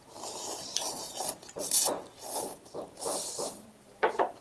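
A person slurping a mouthful of noodles in a run of rasping sucks, followed by a couple of sharp mouth clicks about four seconds in.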